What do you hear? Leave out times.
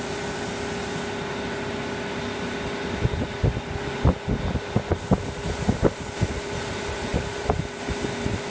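Spray booth ventilation fan running steadily, a constant rushing hum with several held tones.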